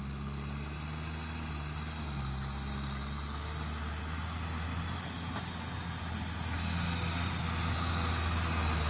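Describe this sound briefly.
Kubota M6040SU tractor's diesel engine running under load, with the churning splash of its rear rotavator tilling wet mud.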